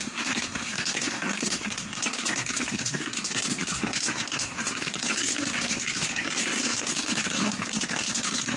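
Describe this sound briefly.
Popcorn kernels popping in a large open wok-style kettle: rapid, irregular pops in a dense crackle.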